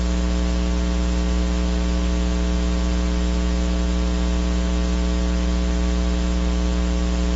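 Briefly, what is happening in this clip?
Steady electrical mains hum with a ladder of overtones under a constant static hiss.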